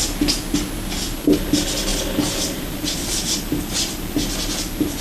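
Whiteboard marker writing on a whiteboard: a faint run of short strokes, with a sharper tick about one and a half seconds in.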